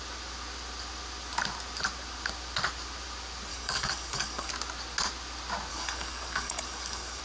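Computer keyboard keys tapped in short, irregular clusters, starting about one and a half seconds in, over a steady low hum.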